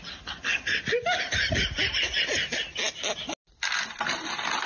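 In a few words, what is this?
board game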